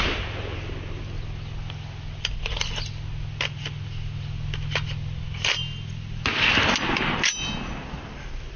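A single AR-style rifle shot right at the start, with a short ringing echo. It is followed by a string of sharp metallic clicks and clangs, two of them ringing briefly, over a steady low rumble.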